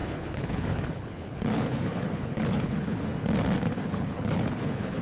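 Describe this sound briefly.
Daytime fireworks display.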